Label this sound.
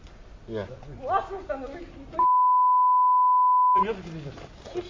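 censor bleep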